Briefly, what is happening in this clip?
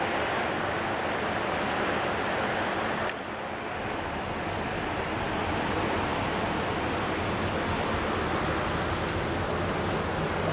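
Steady rushing noise of wind and churning wake water aboard the Hurtigruten ship MS Nordkapp under way.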